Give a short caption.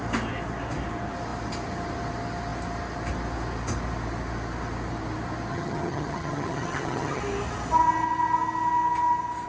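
Odakyu 8000 series electric train heard from the driver's cab as it pulls away and gathers speed, its running noise steady throughout.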